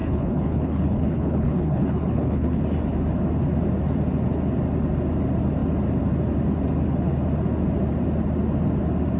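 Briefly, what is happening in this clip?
Steady engine and airflow noise inside the cabin of a Boeing 737-800 in flight, its CFM56-7B turbofans giving a constant low hum under the rushing air.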